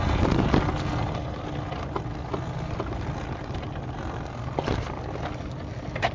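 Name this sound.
vehicle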